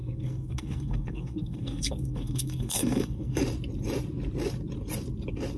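Chips being crunched and chewed with the mouth closed: a quiet run of crisp crackles, a little louder about two and a half seconds in.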